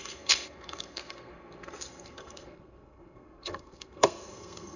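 A few light clicks and taps from handling a plastic yogurt cup, with a sharper knock near the end as the cup meets the cotton candy machine's spinner head during pouring.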